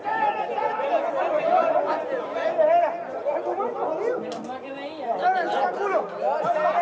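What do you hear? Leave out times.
Several voices talking over one another close by: spectators' chatter at the match.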